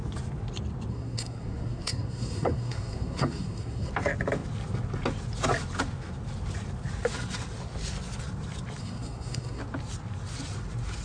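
Hands fitting small parts around the ignition coils in a car engine bay: a run of sharp clicks and light knocks about one and a half to seven and a half seconds in, and two more near the end, over a steady low rumble.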